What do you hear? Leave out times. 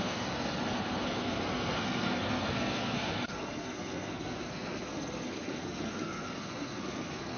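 Ginger washing machine running: water pouring and splashing over the motors as a dense steady rush of noise.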